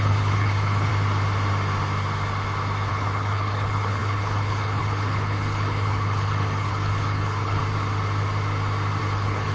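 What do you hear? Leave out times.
Single-engine light aircraft's engine and propeller droning steadily, heard from inside the cockpit.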